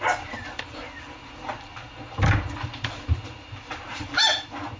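A puppy giving short, high whimpering cries, once near the start and once, louder, near the end. A dull thump comes about halfway through.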